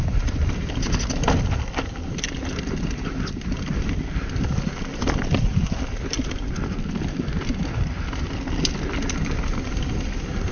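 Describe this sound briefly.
Mountain bike being ridden over a rough, rocky trail: the tyres, frame and components rattle and knock continually over loose rock, under a steady wind rumble on the camera's microphone.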